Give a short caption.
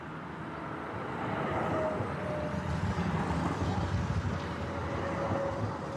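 Road traffic passing on a road beside the tram tracks: a steady wash of car noise.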